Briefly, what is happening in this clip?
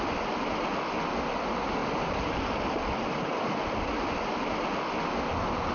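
Steady, even rush of fast-flowing floodwater.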